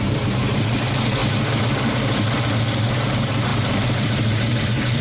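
351 Cleveland V8 idling with the twin AU Falcon electric thermo fans running, a steady rush of air over the engine. The fans have been switched on by the thermo controller as the engine reached about 90 degrees.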